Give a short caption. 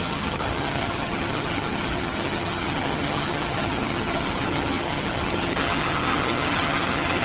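Heavy diesel engines of a Ford dump truck and an asphalt paver running steadily while the truck feeds hot asphalt into the paver. The engine hum changes abruptly several times.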